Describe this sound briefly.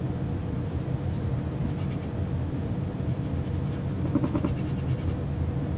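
Paintbrush rubbing and scratching on plywood as water-based polyurethane is brushed onto the inside of a drawer box, over a steady low hum.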